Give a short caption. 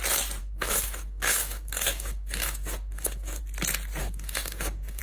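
Slime being pressed and squeezed by hand.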